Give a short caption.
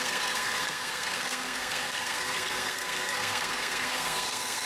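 Electric drill driving the perforated drum of a WK250 walnut washing machine.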